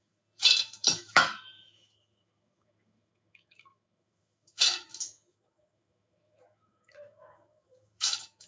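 Soaked urad dal scooped by hand out of its soaking water in a steel bowl and dropped into another steel bowl, splashing and clinking. It comes in three bursts: about a second in, at the middle, and near the end.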